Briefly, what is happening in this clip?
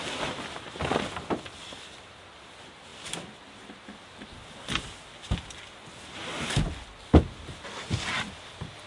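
Irregular knocks, thumps and rustling, like things being moved about and a door being worked.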